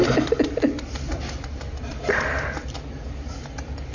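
A woman's cooing voice trailing off, then a quiet room with faint scattered ticks and one short breathy sniff about two and a half seconds in.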